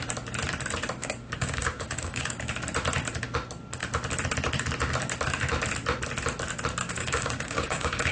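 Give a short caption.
Fast, continuous typing on a mechanical keyboard with clicky switches: a dense run of sharp key clicks with a few short pauses.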